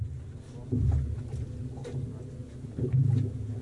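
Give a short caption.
Wind buffeting the microphone aboard a boat in uneven low gusts, over a steady faint hum, with scattered small knocks and clicks.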